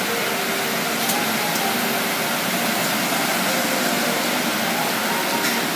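Steady noise of car wash machinery running, with no separate knocks or clear events.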